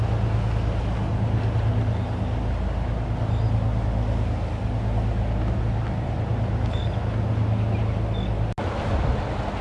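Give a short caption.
Surf breaking and washing over the rocks of an inlet shoreline, over a steady low drone of boat engines.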